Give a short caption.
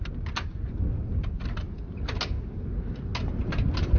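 Low, uneven rumble of wind on the microphone, with scattered sharp clicks and knocks from hands working the black end caps of a munitions container.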